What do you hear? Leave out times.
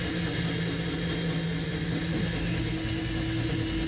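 Power drill running steadily under load as a combination drill-and-tap bit cuts a 1/4-20 threaded hole into the Jeep's steel frame rail. It starts abruptly and runs without stopping, its motor note sagging briefly now and then as the bit bites.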